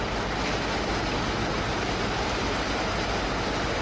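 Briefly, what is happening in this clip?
Low steady hum of a Wightlink hybrid car ferry's engines as it sails past, over water wash and wind.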